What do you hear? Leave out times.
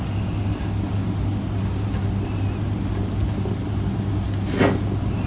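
A steady low hum fills the background, with soft scratches of a fountain pen's stub nib writing on paper.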